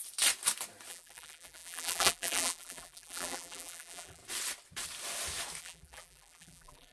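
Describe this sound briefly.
White plastic mailer bag being torn open and crinkled by hand: a run of irregular ripping and rustling noises.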